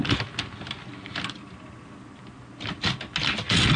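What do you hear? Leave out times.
HO scale model freight train rolling by on sectional track, its plastic-bodied cars' wheels clicking lightly and unevenly over the rail joints.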